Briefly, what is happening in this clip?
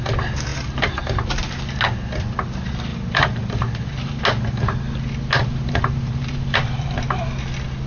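Hydraulic floor jack being pumped to lift a pickup truck.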